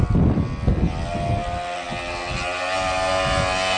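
A radio-controlled model boat's motor running with a steady whine, under an irregular low rumble.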